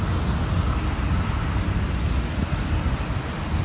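A steady low rumbling background noise with no distinct events.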